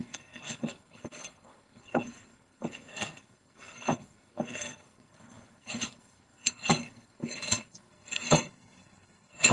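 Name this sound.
engine parts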